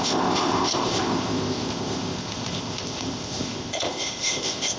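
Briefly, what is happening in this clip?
Small metal hardware clinking and jingling as it is handled.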